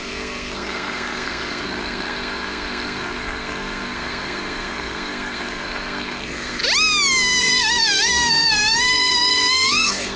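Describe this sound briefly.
Ryobi 16-inch chainsaw.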